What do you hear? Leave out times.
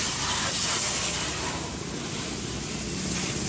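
Splashing, rushing water with a motor running underneath.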